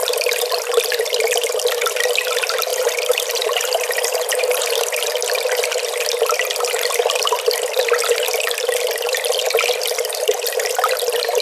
Eastman Hall, Ithaca, NY, USA - Water Under the Bridge
Gentle stream recorded with two omnidirectional mics positioned on either side of the stream and hard panned to the left and right.
New York, United States, 17 February 2021